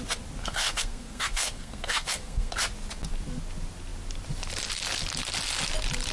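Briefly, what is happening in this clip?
Green papaya being shredded with a hand shredder.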